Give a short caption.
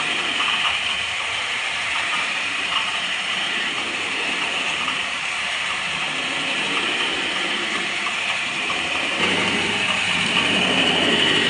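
Motor-driven twin-turntable drawing machine running: its turntables and pen linkage whir and rattle steadily.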